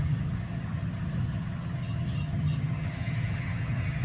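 Rice combine harvester's engine running steadily while it cuts the paddy, a low even hum. Three faint short high chirps sound about two seconds in.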